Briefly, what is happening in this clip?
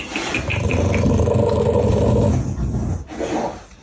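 American Bully puppies, two months old, growling and grunting low.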